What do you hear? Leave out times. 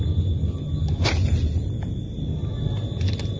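Creekside ambience: a steady high-pitched whine over a low rumble.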